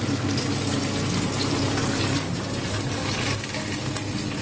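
Slices of steamed radish cake (lobak pudding) frying in hot oil in a wok, a steady sizzle.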